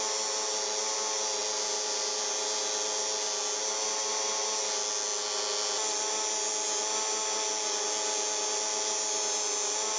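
Bench grinder running with a cloth buffing wheel while small copper katana fittings are polished against it: a steady motor hum with a high hiss, cutting off suddenly near the end.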